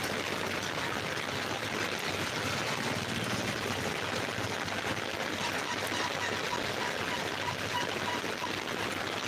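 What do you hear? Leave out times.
Steady rain falling on an umbrella held overhead and on the wet road.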